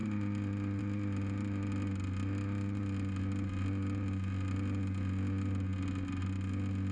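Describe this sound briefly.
Enforcer Stingray RC hydroplane's gas engine running at high speed with a high note.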